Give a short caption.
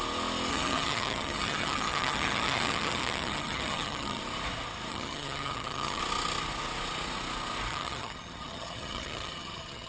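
Yamaha WR250R's single-cylinder four-stroke engine running as the bike is ridden along a sandy track, its note rising and falling with the throttle.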